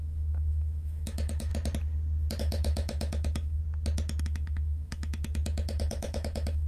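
Steel leather beveler struck by a maul in quick light taps, about ten a second, in several runs of half a second to over a second, as it is walked along the cut lines of tooling leather. A steady low hum lies underneath.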